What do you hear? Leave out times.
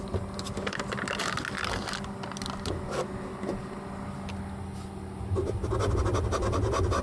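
Foil lid being peeled off a small plastic cup.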